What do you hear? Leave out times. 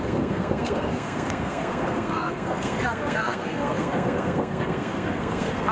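Busy city street ambience: a steady mix of people's voices chattering and traffic noise.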